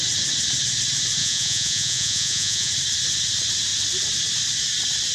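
Steady, loud, high-pitched insect chorus, a continuous shrill hiss with a fast pulsing texture, over a low steady rumble.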